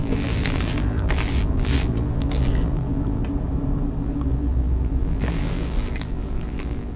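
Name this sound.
paper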